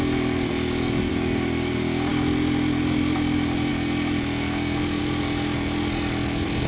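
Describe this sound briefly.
Motorcycle engine running under way, heard from on the bike.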